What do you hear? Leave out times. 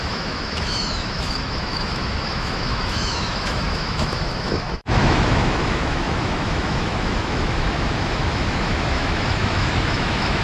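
Steady rush of flowing stream or waterfall water.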